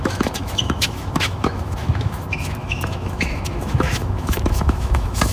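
Tennis rally on a hard court: sharp racket-on-ball hits, the loudest about one and a half seconds in and near the end, with fainter ball bounces, shuffling footsteps and short shoe squeaks in between.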